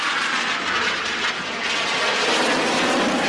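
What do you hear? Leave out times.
Jet noise from an Alenia Aermacchi M-346 jet trainer's twin turbofan engines as it flies a display turn overhead.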